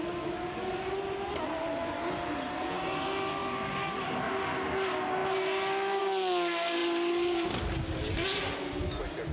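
A supercar's engine under load on a wet track, holding a high, steady note that edges upward as it approaches. About seven seconds in the pitch falls as the car passes and pulls away, leaving a rougher, noisier exhaust sound.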